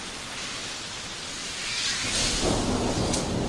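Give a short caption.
Heavy rain pouring down steadily in a rainstorm.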